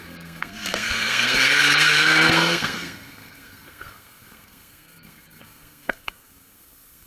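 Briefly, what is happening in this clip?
Rally car engine approaching at high revs.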